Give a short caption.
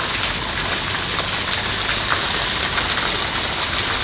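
Running water from a shallow stone-lined channel: a steady rush with fine splashing and trickling throughout.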